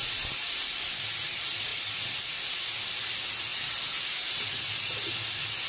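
Pressure cooker on a lit gas burner hissing steam steadily; the sound cuts off suddenly at the end.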